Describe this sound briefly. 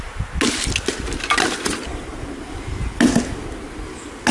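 An axe chopping firewood on a wooden chopping block.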